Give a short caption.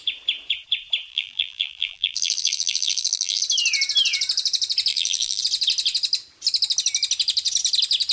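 Recorded songs of a crested jay (cililin) and an olive-winged bulbul (kapas tembak) played together as a training 'master' for cage birds. The sound is a continuous, fast, rattling trill of rapidly repeated high notes, with short lower slurred whistles now and then.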